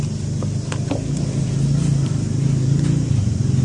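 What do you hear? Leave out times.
A motor engine running steadily, a low hum that grows gradually louder.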